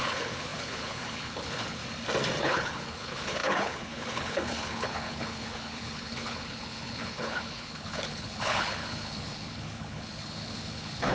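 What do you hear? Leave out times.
A heavy demolition machine running steadily, with a high whine over its engine, and several bursts of crunching and crashing as building debris is broken and dropped.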